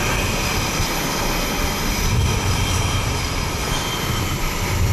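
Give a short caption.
F/A-18 jet engines running at high power on the carrier deck.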